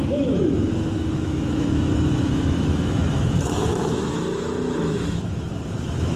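Chevrolet Camaro SS's L99 6.2-litre V8 and a second car idling at the drag-strip start line, a steady low engine rumble whose pitch swells and falls briefly about three and a half seconds in.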